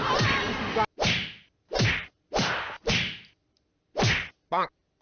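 A run of about six sharp whack-and-slap hits with a quick swish to each, separated by short silences, as a group beats someone lying on the ground; a steadier commotion starts near the end.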